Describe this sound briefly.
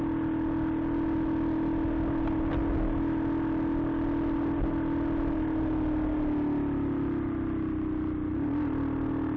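Benzer Yankee 50cc moped's single-cylinder four-stroke 139FMB engine running under way along the road.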